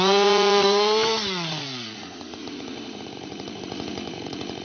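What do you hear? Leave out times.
Husqvarna 560 XP two-stroke chainsaw cutting through logs at full throttle.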